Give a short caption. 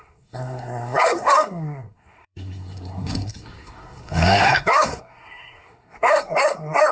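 Rottweiler growling and barking aggressively: long low growls broken by about a dozen sharp barks, some in quick runs of two or three.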